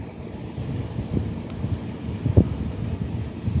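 Wind buffeting an outdoor microphone, a steady low rumble with a couple of soft knocks.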